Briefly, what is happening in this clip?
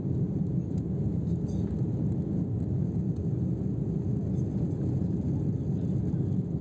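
Steady roar of an Airbus A330-300's engines and airflow, heard inside the passenger cabin during the climb after takeoff. It is an even, low noise with no change in level.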